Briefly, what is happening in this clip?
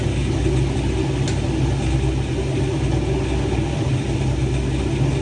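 1976 Hoover 620 top-loading washing machine running with a medium load, a steady motor-and-drive hum as the laundry moves in the tub.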